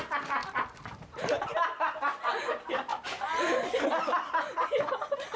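People laughing and snickering, several voices overlapping.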